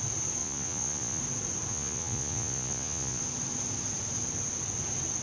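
A faint, steady, high-pitched cricket trill over a faint low hum.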